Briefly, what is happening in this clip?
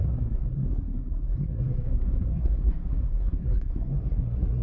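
Car driving on city streets, heard from inside the cabin: a steady low rumble of road and engine noise.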